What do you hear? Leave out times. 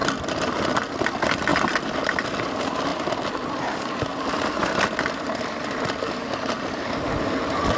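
Lectric XP 3.0 e-bike on a rough, rocky dirt trail: fat 20 x 3 inch tyres crunching over gravel and stones, with the bike clattering and rattling over the bumps without a break.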